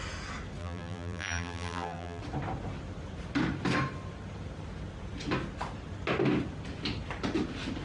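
Dishes, pots and a casserole lid clattering as they are handled and set down on a kitchen counter: a string of separate knocks and clinks, irregularly spaced, with one ringing clink about one and a half seconds in.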